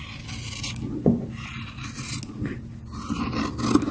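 Sharp Kai fabric scissors cutting through four layers of cotton quilting fabric, faint snipping with one louder click a little after a second in.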